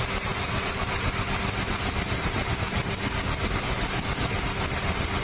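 Maruti 800's three-cylinder petrol engine idling steadily while misfiring on one cylinder, running on two: a chafed spark plug wire is arcing to the air-cleaner clamp instead of firing its plug.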